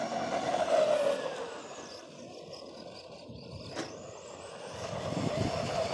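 Arrma Granite 4x4 RC truck running on asphalt under its 3900 KV brushless motor: a high motor and gear whine that rises and falls with the throttle over tyre noise, swelling twice. A single sharp click about four seconds in.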